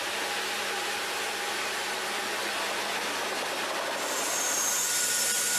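Steady drone of a C-130 Hercules' four turboprop engines heard inside the cargo hold, with a low hum under a broad hiss. The hiss shifts in tone about four seconds in.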